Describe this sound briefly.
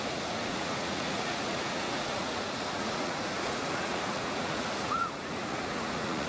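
Ocean surf breaking and washing up a sandy beach, a steady rushing wash.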